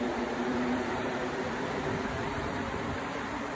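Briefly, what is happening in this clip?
Rubber-tyred Montréal Metro Azur (MPM-10) train pulling out of the station along the platform.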